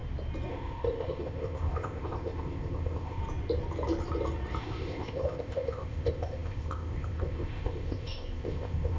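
Amplified plant materials played through loudspeakers: irregular scratching, rubbing and small crackles, with scattered clicks over a steady low hum.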